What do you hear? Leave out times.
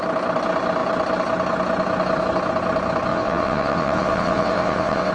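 Mercedes-Benz fire engine's diesel engine idling steadily, with a constant whine over the running.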